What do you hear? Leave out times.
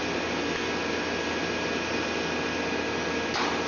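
Laser welding machine at work: a loud, steady hiss while welding.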